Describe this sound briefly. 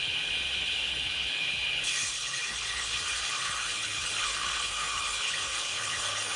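SIP 01332 10-inch cast-iron table saw with its 2200 W motor running, the blade whining steadily.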